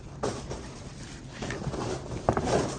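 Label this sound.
cat in trap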